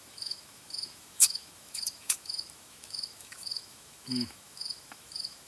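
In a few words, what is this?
cricket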